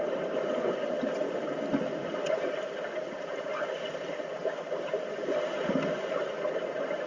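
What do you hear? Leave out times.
Underwater swimming-pool sound picked up by a submerged camera: a steady muffled rush of water, with scattered knocks and thuds from players struggling at the bottom.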